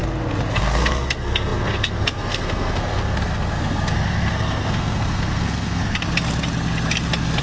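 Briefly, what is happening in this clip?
T-34-85 tank's V-2 diesel V12 engine running under way, its pitch rising and falling as the tank drives and turns.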